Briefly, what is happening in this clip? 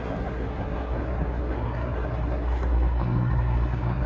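Low, steady rumble of passing vehicles.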